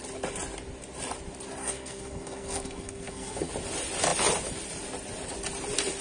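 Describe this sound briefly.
Cardboard shipping box being handled and picked open at one end: scraping and tapping on the cardboard.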